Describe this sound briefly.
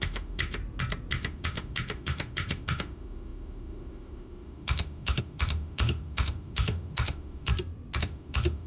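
Keychron Q1 mechanical keyboard with clicky blue switches and PBT keycaps being typed on.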